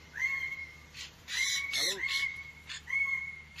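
Yellow-crested cockatoo giving harsh, short screeches, the loudest pair about one and a half to two seconds in and another just before the end.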